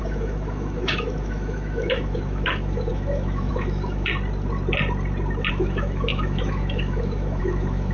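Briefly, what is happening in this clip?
Diesel engine of a JCB 3DX backhoe loader running steadily while its rear bucket digs soil.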